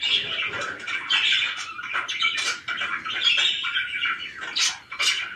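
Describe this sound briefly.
Several pet budgerigars chattering without pause, a dense mix of chirps and sharp squawks.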